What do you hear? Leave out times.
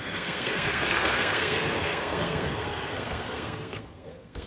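HO scale model train passing close by.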